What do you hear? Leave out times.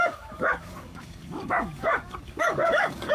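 A dog barking over and over in quick runs of short barks.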